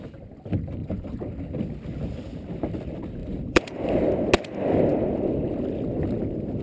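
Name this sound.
water waves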